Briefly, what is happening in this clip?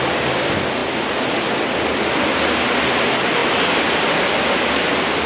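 Steady rush of flowing water: one even, unbroken roar.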